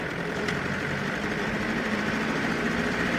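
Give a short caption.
Street traffic heard from inside a car with its side window open: a steady road-noise wash.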